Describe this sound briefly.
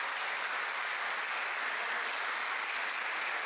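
Audience applauding steadily at the close of a choral performance.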